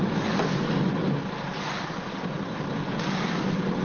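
Steady running noise of a ready-mix concrete truck on site, an even drone and hiss with no distinct strokes.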